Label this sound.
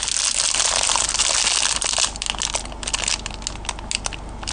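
plastic packaging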